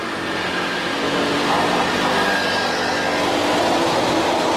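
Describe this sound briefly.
Electric commuter trains passing close by. A Tokyu 8500 series train approaches and runs past with a steady whine over its wheel noise.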